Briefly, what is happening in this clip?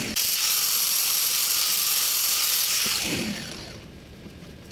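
Handheld angle grinder fitted with a sanding disc running at full speed with a loud, even whirring hiss.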